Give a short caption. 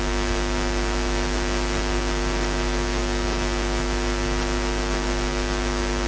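Steady electrical mains hum through the microphone and loudspeaker system: a constant buzz with many even overtones, unchanging in pitch.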